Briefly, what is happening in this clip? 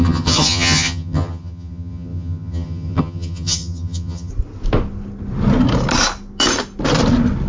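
Cutlery and dishes clattering as they are handled and loaded into a dishwasher rack: a long run of metal clinks and crockery knocks, with a few short hissy rushes in between.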